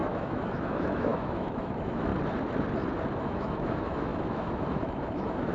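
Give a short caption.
Steady rush of wind on the microphone mixed with tyre noise from an electric bicycle rolling along a paved path, with a few faint knocks from bumps.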